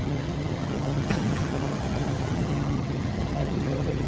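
Steady low outdoor rumble, with one faint click about a second in.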